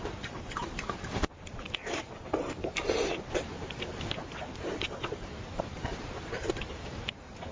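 Close-miked eating of fatty pork belly: chewing with wet mouth sounds, lip smacks and short clicks, busiest and loudest about two and a half seconds in, over a steady low background rumble.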